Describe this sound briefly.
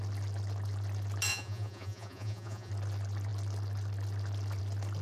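A few sharp clinks of a spoon against the rice cooker's pot and a ceramic bowl as rice is dished out.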